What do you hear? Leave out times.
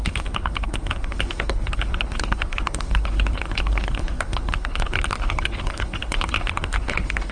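Fast, continuous typing on a JD Jingzao Q1 mechanical keyboard fitted with Hourun Zhou switches, a dense stream of key clicks at an even level.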